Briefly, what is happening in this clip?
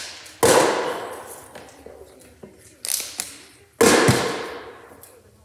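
Plastic water bottle tossed and landing on a wooden table.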